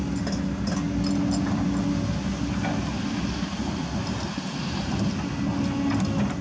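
Kobelco SK200 excavator's diesel engine running with a steady hum as the boom and bucket move, with a few sharp metallic clanks about half a second in and a cluster more near the end.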